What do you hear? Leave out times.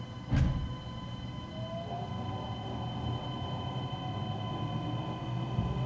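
Keisei New AE-series electric train running, heard from inside the passenger car.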